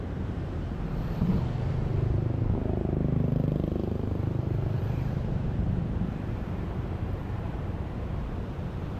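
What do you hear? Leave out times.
Steady rushing noise of fast-flowing water and wind.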